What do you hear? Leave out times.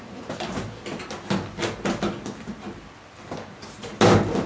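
Plastic panels of a five-tier plastic cabinet being fitted and pressed into place, clacking and knocking.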